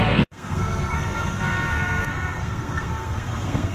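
Street traffic noise with a horn sounding one long, steady note for about two seconds, after a brief crowd din is cut off half a second in.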